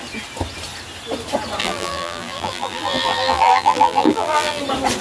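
A flock of native chickens clucking as they feed, with a louder run of clucks about three and a half seconds in.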